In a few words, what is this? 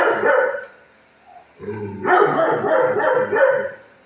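dog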